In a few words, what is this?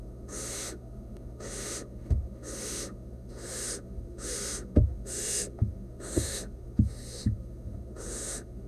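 barn owl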